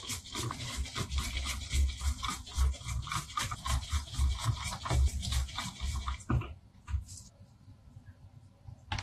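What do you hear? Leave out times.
Gloved hands working over a plastic laptop screen lid.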